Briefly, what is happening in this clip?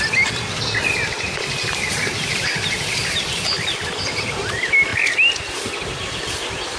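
Several songbirds singing and chirping in a steady chorus of short, varied calls.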